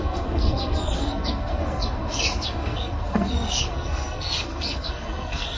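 Small birds chirping and twittering, many short calls overlapping throughout, over a steady low rumble.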